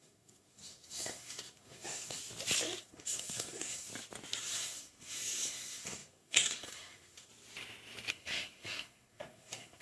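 Baby shuffling on an interlocking foam floor mat and pushing a small toy about: irregular rustling and scraping, with a sharp tap about six and a half seconds in.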